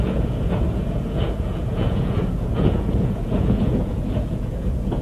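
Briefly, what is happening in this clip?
Glasgow Mark 1 Coronation tramcar running on rails.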